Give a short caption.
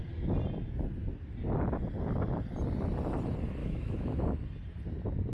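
City street traffic at an intersection.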